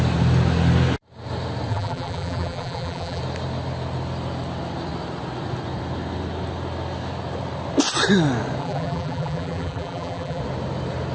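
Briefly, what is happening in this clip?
Scania K113CL coach's diesel engine idling with a steady low hum, fuller while heard from inside the bus.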